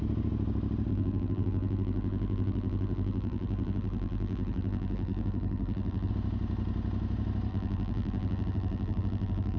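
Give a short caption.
Adventure motorcycle engine running at low revs while ridden slowly, heard from the rider's seat.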